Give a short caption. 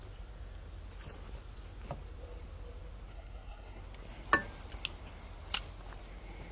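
Sharp metallic clicks of water-pump pliers gripping and squeezing the spring hose clips on a plastic coolant expansion tank's pipes.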